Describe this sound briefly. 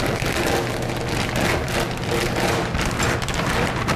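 Clear plastic zip-top bag of shredded cheese, flour and spices being shaken by hand: continuous crinkling of the plastic with the irregular patter of the cheese shreds tumbling inside.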